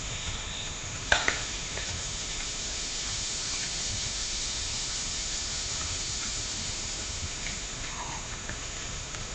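Insects buzzing, a steady high hum that swells about one and a half seconds in and then holds. Two sharp clicks come about a second in, with scattered faint ticks.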